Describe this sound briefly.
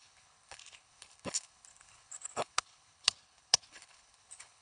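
Hand hammer striking steel chisels and forged splitting wedges set in a stone block.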